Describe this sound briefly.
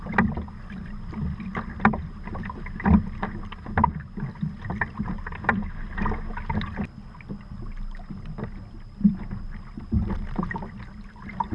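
Sea kayak moving through choppy sea: a steady low rush of water along the hull, broken by frequent irregular sharp splashes and slaps from the paddle strokes and waves against the hull.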